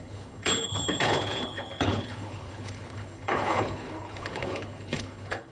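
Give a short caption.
Countertop electric oven being opened and a metal baking pan taken out.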